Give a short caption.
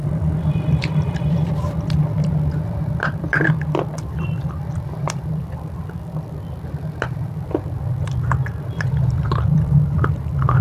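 Close-miked chewing of a crunchy snack: a continuous low chewing sound with many scattered sharp crunches and mouth clicks, picked up by a clip-on microphone.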